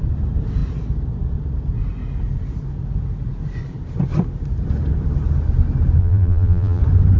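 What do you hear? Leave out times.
Cab interior of a 1999 GMC Suburban under way, its 5.7 L Vortec V8 running and pulling with road rumble.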